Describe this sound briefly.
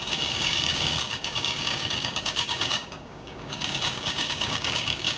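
Wood lathe spinning a large wooden blank while a hand-held turning tool cuts into it: a continuous scraping, tearing cut over a steady low hum from the lathe. The cut breaks off briefly several times where the tool comes off the wood.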